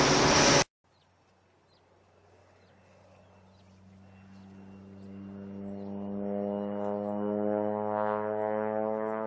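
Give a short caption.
A seed-cleaning machine runs loud and steady.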